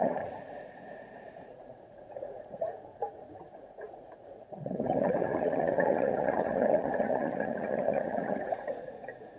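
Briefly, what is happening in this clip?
Scuba diver's regulator breathing underwater.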